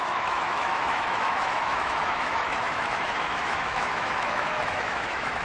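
Crowd applauding, a steady dense clatter of clapping that fades in at the start and cuts off suddenly near the end.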